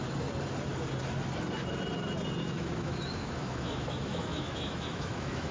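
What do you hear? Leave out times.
Steady street-side traffic noise with a low hum underneath.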